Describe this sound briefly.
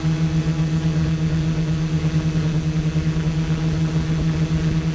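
Multirotor drone's electric motors and propellers humming steadily at one pitch as the craft hovers in loiter mode, heard close up from its onboard camera, the loudness wavering rapidly.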